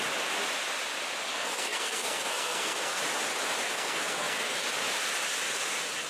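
Ocean surf washing onto the beach: a steady rushing that eases off near the end.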